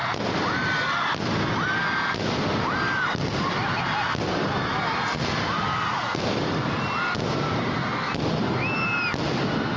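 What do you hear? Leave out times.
Indoor stage pyrotechnics going off: sparkler fountains and an aerial burst.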